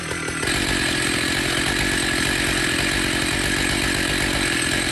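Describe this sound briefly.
Two-stroke Stihl MS 881 chainsaw in an Alaskan chainsaw mill running hard while ripping a slab off an oak log, its pitch dipping briefly under load.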